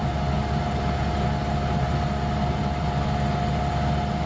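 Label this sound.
car engine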